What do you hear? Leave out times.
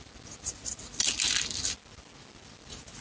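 Crisp deep-fried goosh-e-feel pastry being broken apart by hand, crackling and snapping.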